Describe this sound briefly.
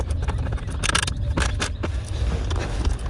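Plastic centre console trim in a car interior being handled and fitted back in place: a scatter of light clicks and knocks with a few short scrapes.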